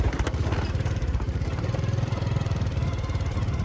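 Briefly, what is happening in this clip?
Motorcycle engine running under load as it tows a loaded cart over a soft, muddy grass track.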